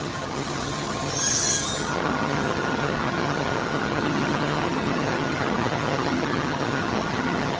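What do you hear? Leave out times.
Shinkansen train moving slowly through the station.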